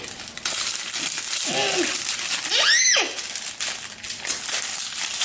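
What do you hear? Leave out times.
Foil Oreo cookie wrappers crinkling and crackling as the cookies inside are crushed and the packets squeezed and handled. Three short wordless vocal sounds cut in.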